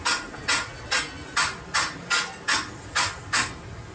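Hammer blows on metal in a steady rhythm, about three a second, each with a short ring; the blows stop about three and a half seconds in.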